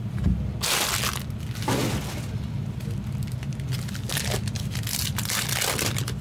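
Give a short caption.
Bursts of keyboard typing.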